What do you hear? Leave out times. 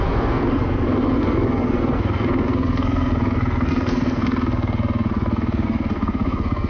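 Honda CRF450R's single-cylinder four-stroke engine running hard as the bike is ridden.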